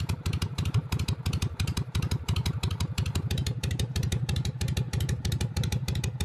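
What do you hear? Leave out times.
Harley-Davidson Shovelhead air-cooled V-twin running steadily at idle through open straight pipes, a loping beat of exhaust pulses with no revving.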